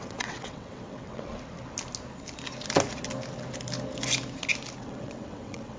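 Clear plastic bag crinkling and crackling around a small plastic toy accessory as it is handled, with scattered light clicks and one sharper click about two and a half seconds in.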